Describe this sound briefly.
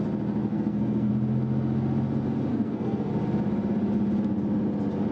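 Interior sound of a single-deck diesel bus under way: a steady engine and gearbox drone with road noise and light rattles. The engine note steps to a new pitch a few times as the automatic gearbox changes gear.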